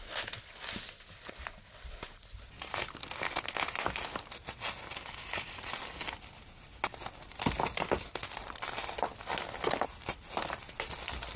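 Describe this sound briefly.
Hands crushing and crumbling paste-covered dry floral foam: a dense run of crackly crunching and crumbling with many small sharp snaps.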